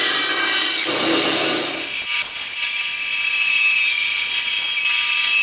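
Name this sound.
band saw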